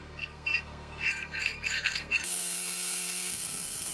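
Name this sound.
angle grinder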